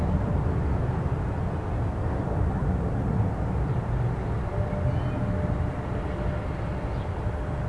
first sunny, spring day. ambience around the apartment buildings. kids playing, small planes flying by, increased bird activity. a construction site emerged close to the housing estate. new buildings are being build. you can her the excavators and big trucks working. (roland r-07)
Poznan, Poland, 23 March 2019